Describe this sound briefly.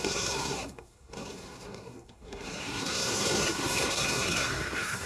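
Whine of a radio-controlled scale crawler's electric motor and gears as it drives through deep snow, the pitch rising and falling with the throttle.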